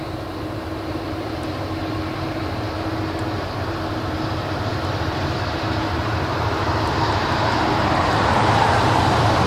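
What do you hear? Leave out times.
Norfolk Southern freight train led by two GE diesel locomotives approaching.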